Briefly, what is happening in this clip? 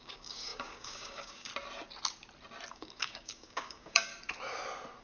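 Metal chopsticks clicking and scraping against a wooden board while picking up scraps of food, with close-up chewing in between.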